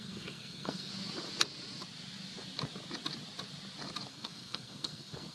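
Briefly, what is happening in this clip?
Outdoor ambience.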